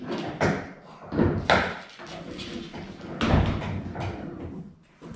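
Irregular knocks, bumps and scraping of a plastic windshield panel being handled and fitted against a UTV's cab frame; the loudest knocks come about one and a half and three and a half seconds in.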